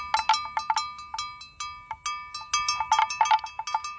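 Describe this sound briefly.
Metal livestock bells worn by grazing water buffalo, clanking irregularly in runs of strokes with short pauses as the animals move their heads, each ringing at the same few pitches.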